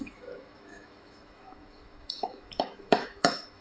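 Eating sounds from spoonfuls of star apple in milk: soft mouth noises, then about five short sharp clicks in the last two seconds.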